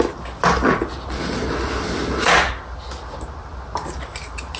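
Cardboard album packaging being opened and handled by hand. There are a few light knocks, a brief sliding rustle, then a sharp tap about two and a half seconds in, the loudest sound, and a few faint taps near the end.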